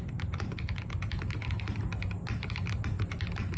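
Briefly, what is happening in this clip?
Continuous typing on a Neo G67 Element mechanical keyboard fitted with KTT Mint linear switches and Cherry-profile keycaps.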